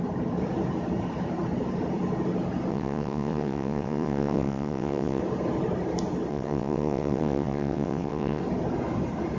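Steady drone of a semi truck's engine and road noise heard inside the cab while cruising at highway speed, with a single brief high tick about halfway through.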